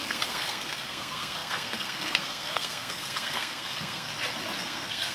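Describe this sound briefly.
Water trickling and lapping against a wooden canoe as it glides along a river, with small irregular gurgles over a steady high hiss.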